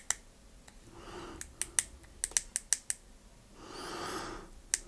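Sharp clicks of the small buttons on an Aspire Rhea X vape mod being pressed in quick, irregular runs while its menu is scrolled, about a dozen presses in all. A few soft hissy noises come between the clicks.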